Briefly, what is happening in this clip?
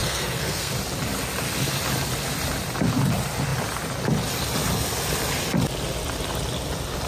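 Chicken pieces in a thick spiced gravy sizzling in a black wok, with a wooden spatula stirring and a few short knocks against the pan.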